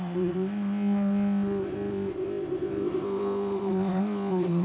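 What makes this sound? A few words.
motorcycle engine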